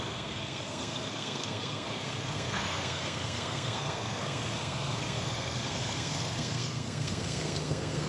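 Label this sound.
engine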